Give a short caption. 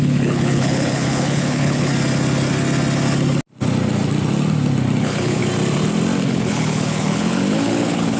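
Tuned 115cc moped engine with a standard carburettor and CDI, running through a racing exhaust and being revved in repeated blips that rise and fall.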